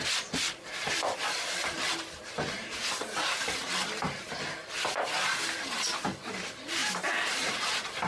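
Rolling pin rolling out börek dough: irregular rubbing strokes mixed with sharp knocks, roughly one or two a second.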